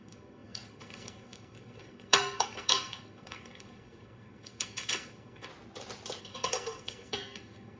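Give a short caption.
Kitchen clatter: stainless steel mixing bowls and dishes knocking and clinking, with plastic packaging crinkling, as raw fish pieces are unwrapped and handled. A dozen or so short, sharp knocks come at irregular intervals, a few ringing briefly.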